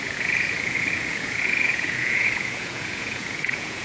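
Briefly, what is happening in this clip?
A chorus of frogs calling from planted rice paddies.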